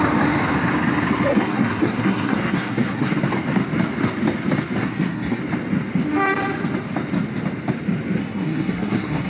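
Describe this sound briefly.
KAI CC201 diesel-electric locomotive passing close by.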